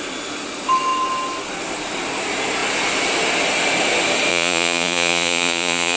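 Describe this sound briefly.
Roborock S7 Pro Ultra robot vacuum running.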